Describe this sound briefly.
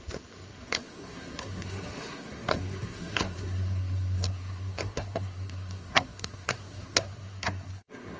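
A hand squishing and pressing slime on a table.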